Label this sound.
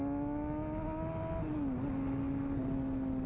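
motorcycle exhaust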